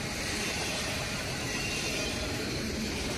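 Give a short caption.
Double-stack intermodal well cars of a freight train rolling past close by: a steady loud rumble and rattle of steel wheels on the rail, with faint squealing from the wheels.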